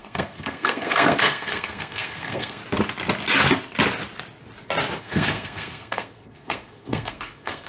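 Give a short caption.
Cardboard trading-card boxes being opened by hand and foil card packs being lifted out and stacked: irregular tearing, rustling and crinkling of foil and packaging.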